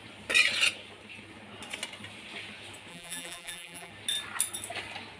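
A ladle scraping and stirring wet black chickpeas in a metal kadhai, with one louder scrape about half a second in. Several light clinks of kitchen utensils and containers follow.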